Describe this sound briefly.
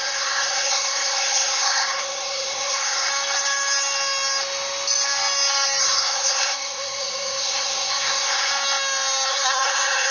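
Handheld rotary tool with a pink grinding stone switched on, its motor whine rising quickly to a steady high pitch.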